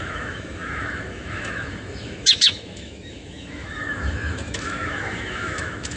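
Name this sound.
songbird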